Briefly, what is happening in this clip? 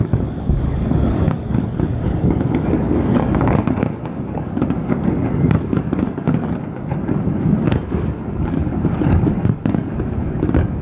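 Fireworks display: aerial shells bursting one after another in a dense, irregular barrage, many sharp bangs and cracks over a steady low rumble.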